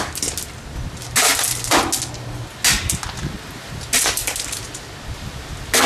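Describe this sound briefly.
An Impress plastic table fan being smashed.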